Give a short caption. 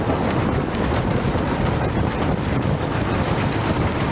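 Narrow-gauge passenger train running along the track, heard from the carriage: a steady rumble of wheels on rails with faint scattered clicks, and wind on the microphone.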